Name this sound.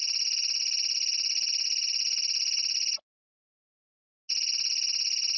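insect call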